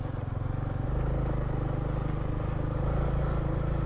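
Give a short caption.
A three-wheeled motorcycle's engine running as it is ridden along.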